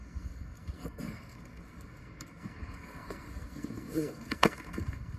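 Handling noise from a phone being set in place: low rustling and rumbling with a few faint clicks, then one sharp knock about four and a half seconds in.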